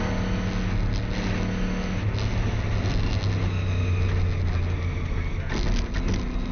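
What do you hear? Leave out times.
Nissan GU Patrol rally truck's engine heard from inside the cab while driving hard on a dirt track. Its pitch climbs and drops back several times, and a few sharp knocks and jolts come from the rough ground.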